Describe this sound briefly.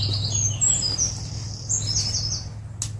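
Songbirds singing, with repeated high, rapid trilled phrases, over a low steady rumble. A few sharp clicks stand out.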